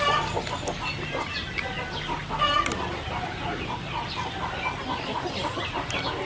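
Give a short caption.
Chickens clucking: short calls scattered throughout.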